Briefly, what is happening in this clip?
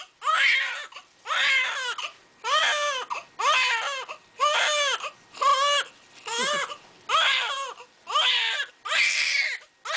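Newborn baby crying hard.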